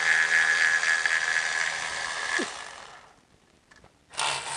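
A small power tool's motor running while loosening a bolt: a steady run of about two and a half seconds that winds down, then a second run starting about four seconds in.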